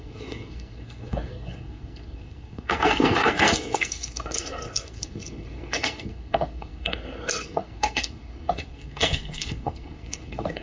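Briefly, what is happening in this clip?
Plastic snap-fit airliner model being handled and pressed together: scattered light clicks and taps as the wing assembly is worked onto the fuselage, a tight fit.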